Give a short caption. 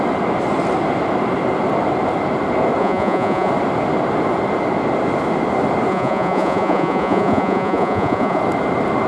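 Steady rumble of jet airliner engines on the apron, with a constant high whine, heard through the terminal's window glass.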